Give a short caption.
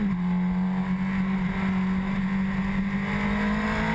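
Honda CBR1000RR's inline-four engine pulling hard at speed.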